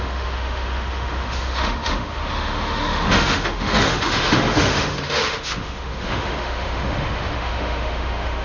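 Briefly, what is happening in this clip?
Heavy diesel truck engines idling steadily, with several short bursts of air hiss from the trucks' air systems.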